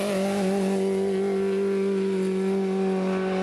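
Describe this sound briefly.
Renault Clio Williams rally car's four-cylinder engine at full throttle on a hillclimb, revs climbing and dropping back with gear changes. There are two abrupt breaks in the sound, after which the engine is heard again at a different distance.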